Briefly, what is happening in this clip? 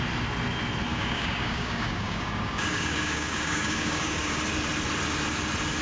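Mahindra tractor's diesel engine running steadily under hard throttle, heard from the driver's seat, with a constant low drone and road noise.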